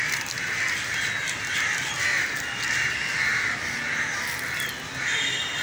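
Crows cawing over and over, about two harsh caws a second, until the sound cuts off suddenly near the end.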